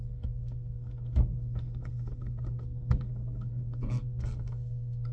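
Handling of a doll as its head is pushed onto the body: two sharp knocks, the second a couple of seconds after the first, then a short rustle, over a steady low hum.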